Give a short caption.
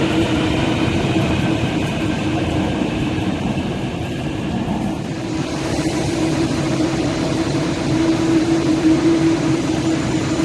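Refurbished Guangzhou Metro Line 1 Type A1 metro train pulling away, its replacement Jingwei traction motors and inverter whining over a steady low hum.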